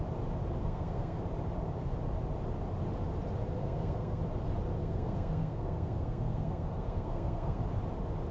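Steady road and engine noise heard inside a car's cabin while cruising at highway speed: a low, even rumble.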